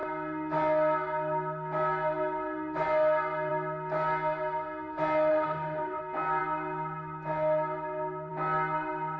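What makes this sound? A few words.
church bell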